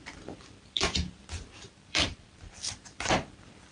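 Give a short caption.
Oracle cards being dealt one by one onto a table.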